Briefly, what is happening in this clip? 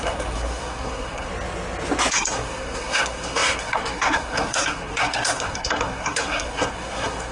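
Adjustable wrenches clicking and clanking on a piece of flat bar stock clamped in a steel bench vise as it is levered over toward a right-angle bend.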